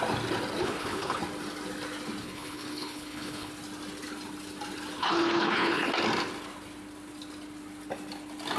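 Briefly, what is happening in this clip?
Wood pallet shredder running with a steady hum, breaking into loud shredding noise as pallets are fed in and chewed up.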